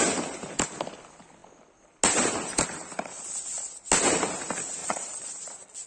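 30-shot aerial firework cake firing: three loud bangs about two seconds apart, each followed within a second by a second sharp crack and a fading crackle.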